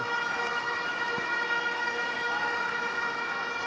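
A steady, unchanging pitched drone with several tones stacked above it, holding one pitch throughout.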